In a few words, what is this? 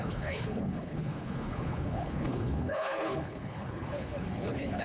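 air horn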